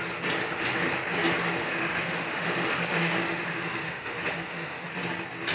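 Home elliptical cross-trainer being pedalled: a steady mechanical whir from the flywheel with occasional short knocks as it turns.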